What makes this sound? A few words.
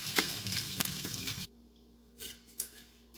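kitchen knife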